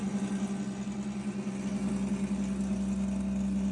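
Electric milk powder grinding machine running with a steady hum while being fed dry milk powder through its hopper.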